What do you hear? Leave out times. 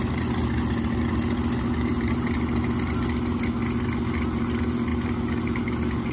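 Big-tire Buick Regal and Malibu wagon street-race cars idling loudly and steadily at the starting line, with no revving.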